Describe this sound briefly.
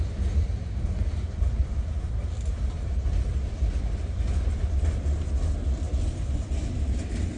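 Freight cars of a CSX manifest train rolling past, a steady low rumble of steel wheels on rail.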